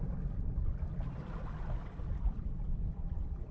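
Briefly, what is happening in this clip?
Small seawater waves lapping and splashing against shoreline rocks.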